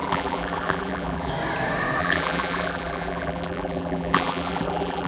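Badminton rackets striking the shuttlecock during a doubles rally: a series of sharp hits about a second apart, the loudest about four seconds in, over faint background voices.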